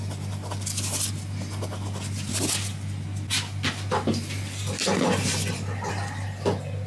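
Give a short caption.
Scattered light clicks, taps and scrapes of small hand tools working a burn hole in a laminate floor.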